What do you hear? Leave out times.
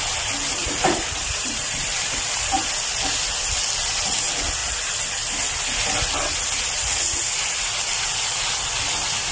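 Chicken breast and cucumber stir-frying in a pan, turned with a spatula that scrapes and taps against the pan.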